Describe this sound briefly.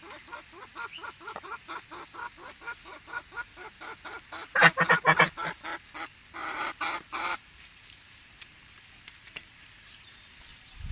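Chickens clucking.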